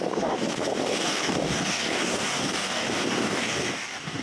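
Four-wheel-drive ute's engine working as it climbs a soft sand rise, mixed with loud wind buffeting on the camera microphone. The noise eases a little near the end.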